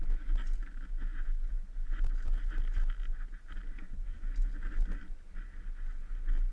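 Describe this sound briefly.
Downhill mountain bike ridden fast over a dirt trail: a steady wind rumble on the helmet camera's microphone, with tyre noise on the dirt and frequent clicks and rattles from the bike over bumps.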